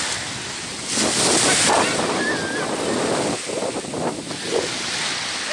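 Sea waves washing and breaking in shallow water around a wading person, with wind buffeting the microphone. The wash swells louder for a couple of seconds about half a second in.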